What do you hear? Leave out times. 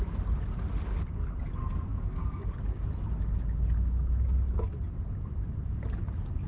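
Steady low rumble of a large ship under way, with water noise and a few faint ticks.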